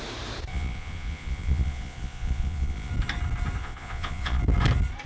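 Electric forklift whining steadily as it raises its forks, over a low rumble, with clicks and knocks from the straining load. A sharp crack near the end as the nylon cinch belt, too loose, slides out of its hold.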